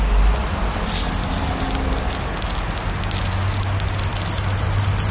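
Salmon fillets sizzling skin-side down on the grate of a Ninja Woodfire grill, with scattered small pops and crackles over a low steady rumble.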